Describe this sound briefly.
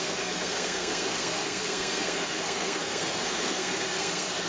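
Darjeeling Himalayan Railway steam locomotive standing with steam hissing steadily and loudly.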